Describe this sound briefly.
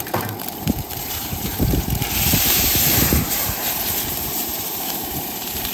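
Garlic and chilli frying in an oiled pan on a propane camp stove, with a few knocks of the utensil on the pan.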